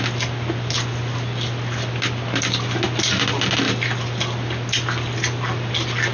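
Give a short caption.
Eating by hand at close range: irregular wet chewing and lip-smacking clicks as rice and dried fish are eaten, with fingers scooping food off a banana leaf, over a steady low hum.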